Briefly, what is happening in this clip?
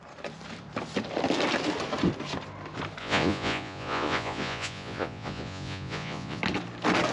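Cardboard shipping box being pulled open and its packed contents handled: a run of sharp crackles, tears and knocks.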